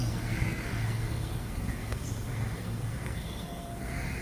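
Crows cawing faintly several times in the background, over a low steady hum, with a couple of light clicks.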